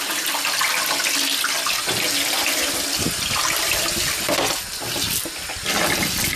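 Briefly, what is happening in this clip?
Kitchen tap running cold water onto cooked spaghetti in a plastic colander in a stainless-steel sink, rinsing it to stop the cooking, with hands tossing the wet pasta. A few sharp knocks stand out over the steady running water.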